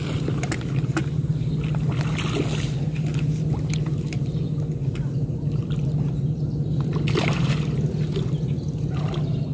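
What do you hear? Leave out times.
Small boat engine running with a steady low hum. A few short bursts of water sloshing and splashing break in along the way.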